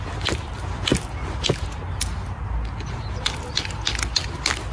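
Sharp clicks of a copper-tipped knapping tool working the edge of a piece of creek flint. There are a few clicks about half a second apart, a short pause, then a quicker run of about three clicks a second.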